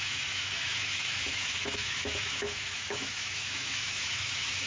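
Shrimp and sliced vegetables sizzling steadily in an oiled wok as a spatula stirs them, with a few short scrapes and taps of the spatula against the pan between about one and a half and three seconds in.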